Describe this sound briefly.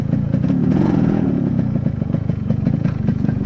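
Yamaha RX100's two-stroke single-cylinder engine running as the motorcycle is ridden slowly down a rocky dirt track.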